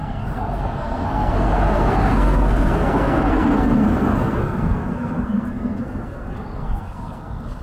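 A motor vehicle driving past, its engine and tyre noise swelling to the loudest point about two and a half seconds in and then fading away.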